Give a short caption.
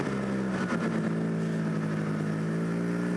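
Snowmobile engine running under way, heard from on board.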